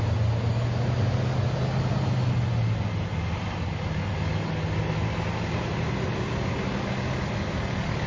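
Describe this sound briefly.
Engines of a line of tow trucks driving past, a steady heavy rumble with road noise.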